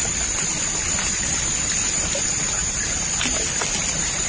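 Water trickling in a shallow rain-filled ditch, with a steady high-pitched whine running underneath. A couple of faint clicks come about three and a half seconds in.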